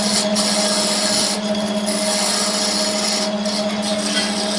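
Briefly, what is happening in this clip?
A Burt wood lathe's motor runs with a steady hum while a hand-held turning chisel cuts into a spinning laminated scrap-wood vase blank, making a continuous rough scraping. A few times the cutting noise briefly thins as the tool eases off.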